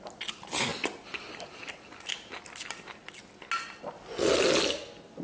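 Close-up eating sounds: chewing, and wooden chopsticks clicking and scraping against a stainless steel bowl. One sharp tap rings briefly on the steel a little before the middle. Shortly after comes a louder rushing sound lasting under a second.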